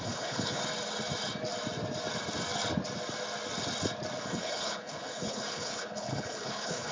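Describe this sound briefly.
Wood being scraped continuously by a tool, over the steady hum of a running woodworking machine, with many brief breaks.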